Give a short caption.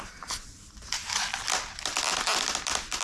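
Wires and the foam airframe of a foam RC plane rustling and crackling as the wires are pushed by hand into the fuselage. There are a few scattered light clicks.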